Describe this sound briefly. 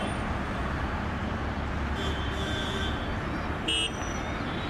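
Heavy city road traffic, with a steady rumble of bus and auto-rickshaw engines and repeated short horn toots from several vehicles.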